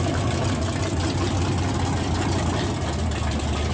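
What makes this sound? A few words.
car engine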